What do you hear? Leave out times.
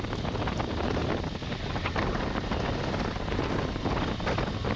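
Heavy wind buffeting the motorcycle-mounted camera's microphone while a BMW R1200GS boxer twin runs steadily underneath, the engine a low drone below the rush of air.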